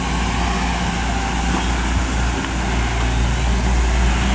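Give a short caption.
Diesel engine of a SANY SY215 hydraulic excavator running steadily under load as it digs and lifts wet mud.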